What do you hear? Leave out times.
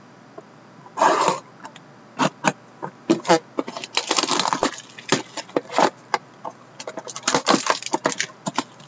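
A sealed trading card box being torn open by hand: irregular bursts of crackling wrapper and cardboard, with many sharp clicks and rustles.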